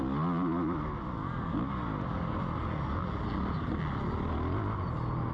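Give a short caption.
Motocross bike engine heard from on board at racing speed, revving up and dropping back again and again as the rider accelerates and shifts.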